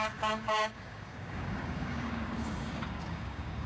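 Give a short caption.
Heavy truck air horns blasting short toots over the steady low rumble of diesel trucks driving past.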